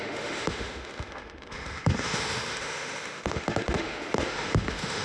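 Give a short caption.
Fireworks display.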